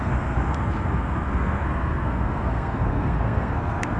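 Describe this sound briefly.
Steady background rumble and hiss of an outdoor field recording, with a few faint, very short high-pitched ticks.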